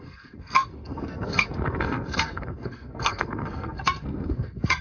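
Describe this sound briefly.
Handheld steel post driver slammed down onto a steel fence post.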